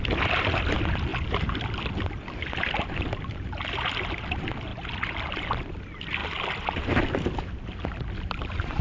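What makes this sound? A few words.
waves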